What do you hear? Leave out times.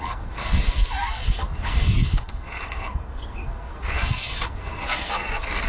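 Fly reel ratchet clicking in short bursts while a hooked salmon is being played.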